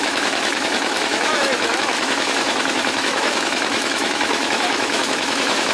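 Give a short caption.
Small stationary diesel engine of a concrete mixer running steadily, a fast, even chugging, with voices faintly behind it.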